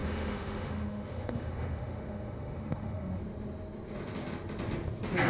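Kone MonoSpace lift car arriving at a floor: a steady low hum with a thin high whine from the drive, two sharp clicks, and the whine cutting out about three and a half seconds in as the car stops. Its sliding doors then open.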